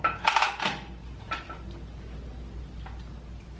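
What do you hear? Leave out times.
Scattered clicks and knocks as a hair dryer's cord and plug are handled.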